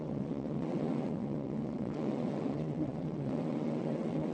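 Boat engine running at a steady drone, with a faint even hum.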